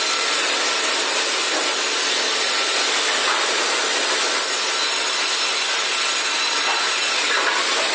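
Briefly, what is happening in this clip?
Sawmill processing line running as squared timber beams are fed along roller conveyors through the saws: a loud, steady hiss of machinery and wood being cut, with short whines now and then and a few light knocks.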